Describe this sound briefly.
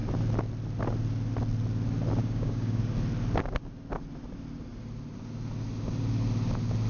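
A ferry's engines running with a steady low drone, over the rush of the wake and wind buffeting the microphone on deck.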